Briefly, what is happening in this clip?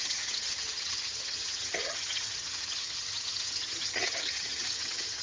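Pomfret fish frying in shallow oil on a griddle with curry leaves, a loud steady sizzle.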